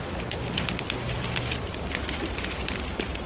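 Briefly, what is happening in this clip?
Small wood fire of kindling and thin twigs crackling, with sharp snaps and pops scattered irregularly throughout: a fire just catching from a tinder bundle.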